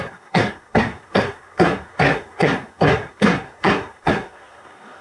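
Hammer blows on wood: eleven even, steady strikes a little under half a second apart, then a single last blow after a short pause near the end.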